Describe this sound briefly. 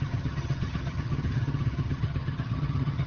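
Bajaj Pulsar NS200's single-cylinder engine running steadily in gear, turning the rear wheel and drive chain.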